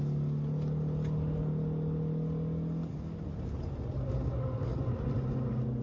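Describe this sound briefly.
Mercedes-Benz 190E 2.3-16's 2.3-litre 16-valve four-cylinder engine heard from inside the cabin at racing speed, holding a steady high note for long stretches.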